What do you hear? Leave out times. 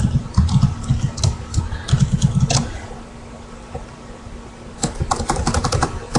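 Typing on a computer keyboard.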